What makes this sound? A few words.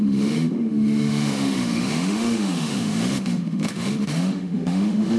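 truck engine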